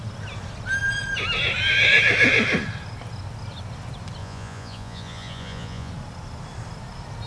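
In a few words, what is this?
horse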